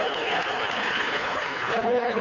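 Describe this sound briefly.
Indoor futsal match in a sports hall: many voices shouting over one another, with thuds of the ball being kicked and bouncing.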